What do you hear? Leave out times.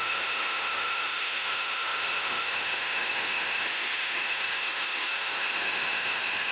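Die grinder with a long-shank bit running inside a small-block Chevy cylinder head's cast-iron exhaust port, grinding metal to blend the port trenches together.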